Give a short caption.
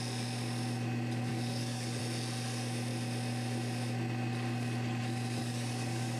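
Wood lathe motor running with a steady hum while a parting tool cuts into a spinning softwood handle blank; the higher cutting hiss comes and goes as the tool is pressed in and eased off.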